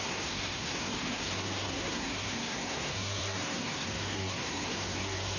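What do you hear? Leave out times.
Heavy monsoon rain pouring and running through floodwater, a dense steady hiss, with a low engine hum underneath that fades in and out.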